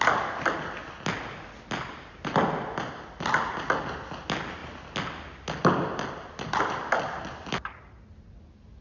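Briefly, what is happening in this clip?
Table tennis balls being served one after another in side-spin hook serves: sharp clicks of the ball against the racket and bouncing on the table, in quick clusters.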